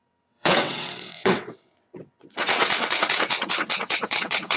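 A modified XXL Bazooka foam-missile launcher fires once with a loud spring-driven blast, and the missile knocks against the far end of the hall under a second later. About a second after that, the priming crank starts ratcheting in rapid sharp clicks, about six a second, winding the extension spring for the next shot.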